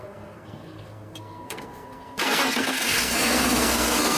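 1998 BMW 328is's 2.8-litre straight-six starting: a short crank, catching about two and a half seconds in, then running steadily with a thin whine. It is being run after a coolant refill, with the bleeder screw open, to purge air from the new radiator.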